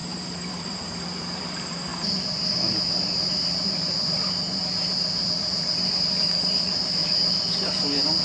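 Night insect chorus: a steady high-pitched trill that gets louder about two seconds in, with a low steady hum underneath.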